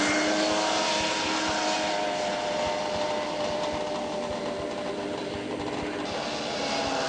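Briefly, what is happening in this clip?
Snowmobile engines running on the ice, their pitch falling slowly as a sled pulls away.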